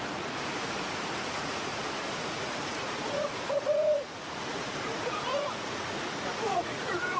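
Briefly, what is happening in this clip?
River water rushing steadily over rocks.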